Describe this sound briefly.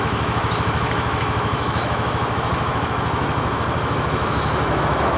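A motor scooter's small engine idling steadily.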